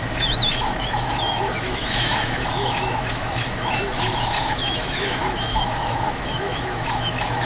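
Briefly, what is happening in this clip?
Bushland birdsong: many birds chirping and trilling at once.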